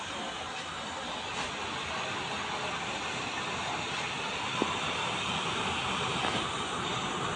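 Homemade forced-air used-oil burner running at strong fire: a steady rushing noise of flame and blown air that grows slightly louder, with one small click about five seconds in.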